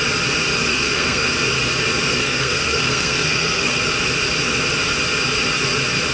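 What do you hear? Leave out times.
Steady, even hiss, strongest in the upper range, that holds unchanged throughout.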